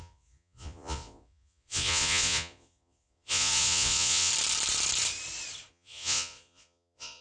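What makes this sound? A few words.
impact wrench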